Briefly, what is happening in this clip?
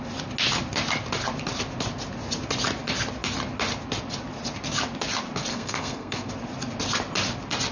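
A deck of tarot cards being shuffled by hand.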